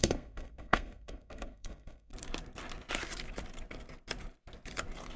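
Trading cards being handled and flipped through: a quick run of soft clicks and taps with brief rustles as the cards slide against each other.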